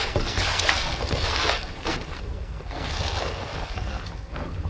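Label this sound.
water splashing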